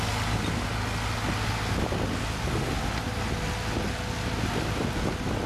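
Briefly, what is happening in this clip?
Diesel engine of an older JCB tracked excavator running at a steady pitch while the machine digs and moves dirt.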